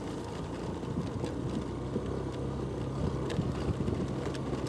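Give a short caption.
A vehicle driving along a stony dirt track: a steady low engine hum under continuous crunching and rattling from tyres on loose gravel.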